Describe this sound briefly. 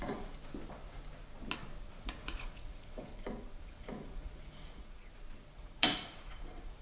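Spoons and cutlery clinking and tapping against china plates and soup bowls.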